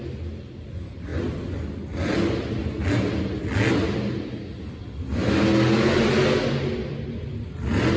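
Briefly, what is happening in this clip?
Monster truck's supercharged V8 revving hard again and again during a freestyle run.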